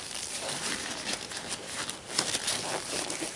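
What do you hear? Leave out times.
Black gloves rustling and crinkling as gloved hands rub together and stroke a shiny satin suit jacket.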